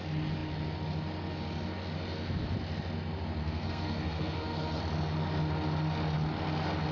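Toro Groundsmaster 4500D mower's Kubota four-cylinder turbo diesel engine running steadily, with an even low hum.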